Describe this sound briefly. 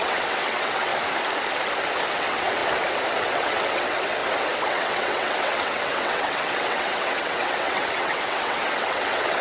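Steady rush of flowing stream water with a continuous high insect trill over it, in an unbroken nature-sound loop.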